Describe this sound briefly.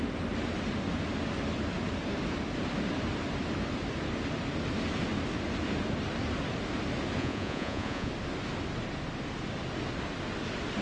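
Ferry's propeller wake churning and rushing at the stern in a steady wash of water noise, with wind buffeting the microphone.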